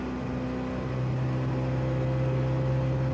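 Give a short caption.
Mercury 110 9.8 hp two-stroke outboard running and pushing a small aluminium boat, with some wind on the microphone.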